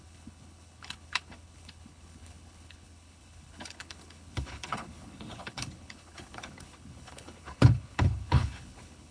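Scattered plastic clicks and knocks from handling a Canon Selphy compact photo printer and plugging in its cable, with a cluster of louder thumps a little past the middle. A low steady hum underneath.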